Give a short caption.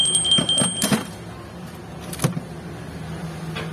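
Old metal motorcycle engine parts clanking and knocking together as a hand rummages through a bin of them.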